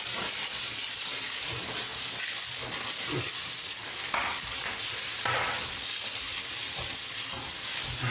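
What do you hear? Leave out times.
Beans frying in a pan with a steady sizzle, stirred with a utensil that scrapes and knocks against the pan now and then.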